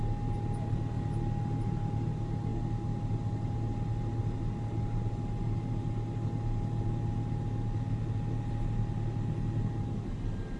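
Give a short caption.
Inside the cabin of a Boeing 777-300ER climbing out after takeoff.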